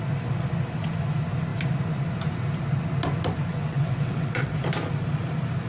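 Steady low hum from a glass-top electric cooktop heating a stainless steel soup pot, with a handful of sharp clicks and light taps scattered through.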